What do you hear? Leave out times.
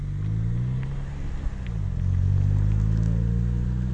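Small engine of an MBK motorbike under way.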